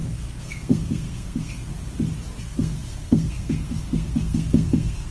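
Dry-erase marker writing on a whiteboard: a run of short, faint strokes, about two or three a second, each a brief falling squeak.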